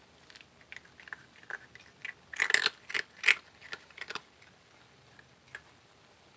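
A cat chewing and biting at pieces of dry flatbread: a run of short crunchy bites, densest and loudest about two and a half to three and a half seconds in, then a single one near the end.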